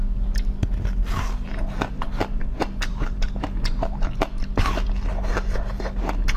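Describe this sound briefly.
Close-up biting and crunching of a frozen, seed-studded ice treat on a stick: many quick, irregular crunches and cracks one after another, over a steady low hum.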